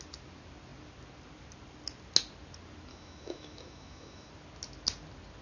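Plastic Lego bricks clicking as they are handled and pressed together: a handful of short, sharp clicks over a quiet background, the loudest about two seconds in and another near the end.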